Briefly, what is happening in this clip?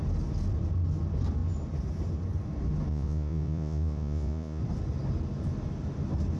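Belkommunmash BKM-60102 tram running along its track, heard from inside the passenger cabin: a steady low rumble of the wheels and running gear, with a few sharp clicks from the track along the way.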